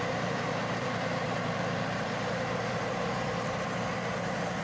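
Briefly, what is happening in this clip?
Tracked rice combine harvester running steadily, its engine and threshing machinery working together at an even pitch, with a faint high whine that drifts slowly up and down.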